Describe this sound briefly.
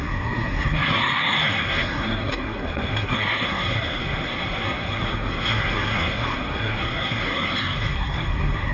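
Wind rushing over the camera microphone of a paraglider in flight.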